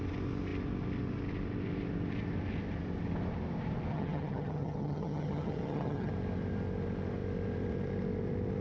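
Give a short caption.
Several small-displacement mini bike and scooter engines running together. Their pitch rises and falls gently as the riders ease on and off the throttle.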